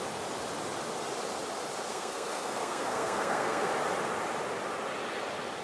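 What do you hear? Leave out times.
Ocean surf breaking on a beach: a continuous rushing wash that swells and fades as each wave comes in.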